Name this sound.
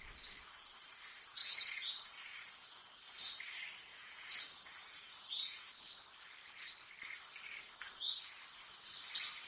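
bird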